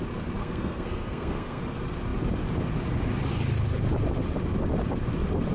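Wind rushing over the microphone while travelling along a road, over a steady low vehicle rumble. A louder whoosh comes about three seconds in, followed by a few short knocks.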